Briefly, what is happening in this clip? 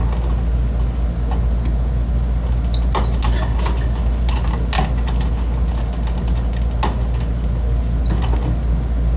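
Scattered, irregular light taps and clicks, a few at a time with gaps between, over a steady low hum.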